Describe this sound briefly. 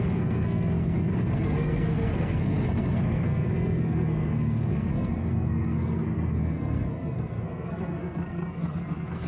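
Irisbus Citelis city bus heard from inside the passenger cabin: a steady engine and drivetrain hum.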